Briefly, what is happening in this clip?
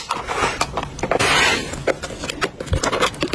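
Close-up handling of packaging: crinkling plastic wrappers and rustling paper cards, with many light clicks and taps as items are set into plastic storage boxes.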